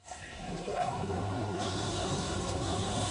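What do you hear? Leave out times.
A four-jaw chuck tightened with its key, a few faint clicks.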